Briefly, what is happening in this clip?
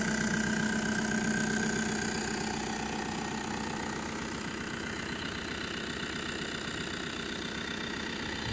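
2021 VW Transporter T6's 2.0 TDI four-cylinder turbodiesel idling steadily, heard over the open engine bay.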